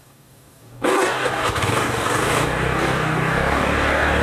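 A small engine starts with a sudden loud burst about a second in, then runs steadily with an even, low hum.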